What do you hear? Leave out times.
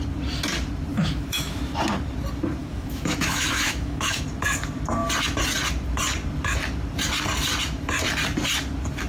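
A utensil scraping and clicking against a stainless steel mixing bowl while flour is stirred and mixed into a dough as water is added, in quick irregular strokes with bursts of faster scraping.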